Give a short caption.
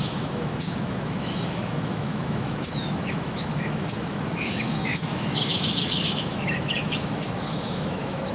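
Birds calling.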